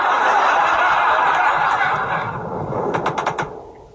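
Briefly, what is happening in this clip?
Studio audience laughing.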